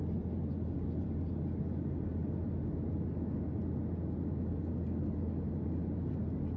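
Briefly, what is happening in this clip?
Boeing 737-800 cabin noise in flight: a loud, steady low rumble of the engines and rushing air that does not change.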